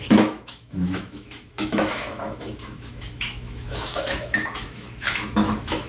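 A metal spoon and chopsticks clinking and scraping against small bowls as food is eaten, a scatter of short, irregular clinks.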